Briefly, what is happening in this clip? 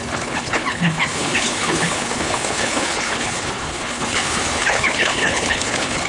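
Waterfowl calling on a wetland: many short, overlapping higher calls from a mixed group of birds, with a few deeper calls scattered through, over a steady background.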